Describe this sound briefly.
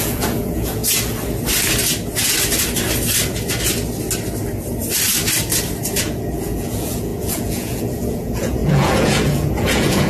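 Kitchen handling sounds: light taps and clicks as a fish head is moved about on crinkled aluminium foil.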